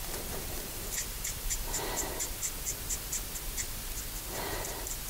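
Stampin' Blends alcohol marker tip flicking across paper in quick short strokes, a faint run of light scratchy ticks about four a second, building a fur texture.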